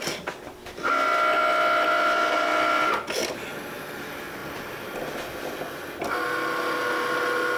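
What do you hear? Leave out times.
Cricut Maker cutting machine's motors whining as it draws with a pen, driving the carriage and the mat.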